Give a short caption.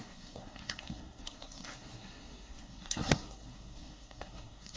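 Crunching bites and chewing of crispy KFC fried chicken: a steady run of small crisp crackles of the breading between chews.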